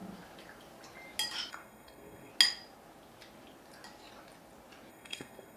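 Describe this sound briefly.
Cutlery clinking and tapping against dishes during a meal: scattered light clicks.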